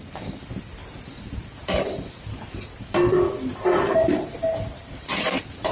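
Crickets chirping steadily, with a metal ladle scraping and clinking against a cooking pot and a metal tray as cooked rice is served out: several clinks and scrapes in the second half, a few of them briefly ringing, the loudest near the end.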